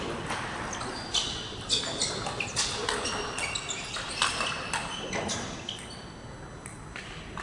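Table tennis rally: the ball clicking sharply off the rackets and the table in a quick back-and-forth, about two hits a second, with shoes squeaking on the court floor. The hits thin out and stop after about six seconds.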